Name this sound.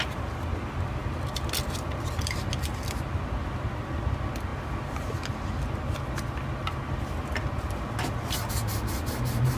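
aluminium foil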